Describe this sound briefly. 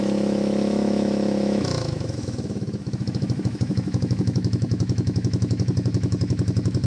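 Honda ATC's single-cylinder engine idling with a fast, even beat.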